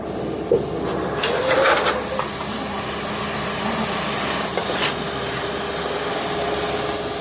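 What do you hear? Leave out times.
Compressed-air paint spray gun hissing steadily as it sprays fan blades.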